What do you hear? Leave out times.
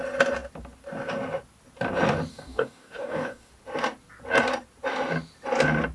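A couple of heavy knocks.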